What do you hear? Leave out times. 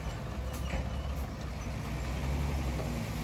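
Diesel engine of a Komatsu D20P bulldozer running steadily.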